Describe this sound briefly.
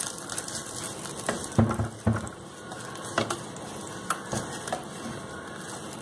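Melted butter sizzling faintly as a brush spreads it over the hot plates of an electric waffle/sandwich maker, with scattered clicks and taps of the brush and a spoon against the plates and a steel bowl.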